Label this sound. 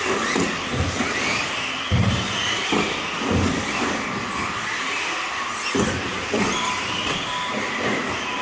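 RC car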